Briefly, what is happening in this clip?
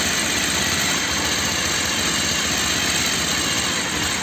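Bajaj Pulsar 220F's single-cylinder engine running at idle while its carburettor idle setting is being adjusted, after jet cleaning for a missing, hunting idle at low rpm.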